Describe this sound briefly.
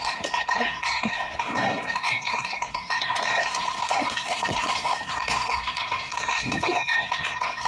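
Cowbells on grazing Simmental cattle clinking and ringing on and off as the animals move.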